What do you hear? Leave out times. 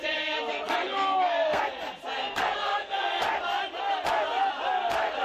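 A crowd of men shouting together over a steady rhythm of sharp slaps: matam, open hands beating bare chests in unison.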